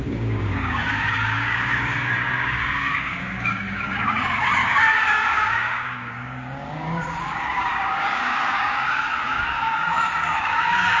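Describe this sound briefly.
Toyota Chaser JZX100 drifting: a continuous tyre screech under wheelspin.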